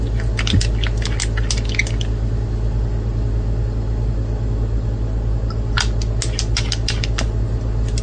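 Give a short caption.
Small glass stamping-polish bottles and their plastic screw caps clicking and tapping as they are picked out of a foam tray, opened and handled.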